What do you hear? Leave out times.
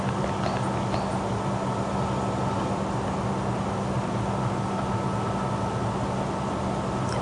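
A steady, loud background hum with hiss and a few constant tones, unchanging throughout.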